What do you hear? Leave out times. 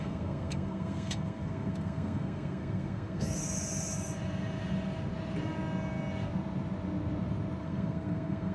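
110-ton CT8 CNC hydraulic press brake running, its hydraulic pump giving a steady hum.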